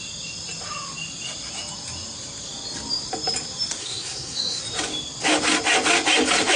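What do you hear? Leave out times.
Crickets chirring steadily, broken by short runs of rapid scraping strokes on bamboo.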